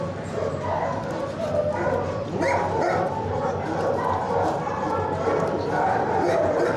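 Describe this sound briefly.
Many dogs barking and yipping together in a shelter kennel block, a continuous overlapping din with frequent sharp barks.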